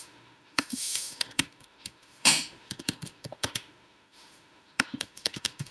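Typing on a computer keyboard: irregular bursts of keystroke clicks with short pauses, broken by a few brief rushes of hiss.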